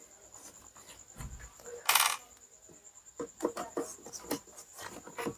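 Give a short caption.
Screwdriver unscrewing the back-panel screws of a Zebronics home theatre subwoofer cabinet: small metal clicks and scraping.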